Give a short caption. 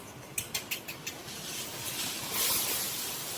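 Leaves and twigs rustling as a macaque pulls on a thin leafy branch.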